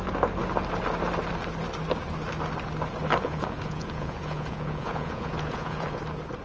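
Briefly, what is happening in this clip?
Fiat Panda Cross driving slowly on a gravel track.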